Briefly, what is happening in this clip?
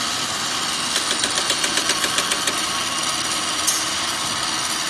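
Automatic snack-food packing line running: a steady mechanical whir of conveyors and machinery.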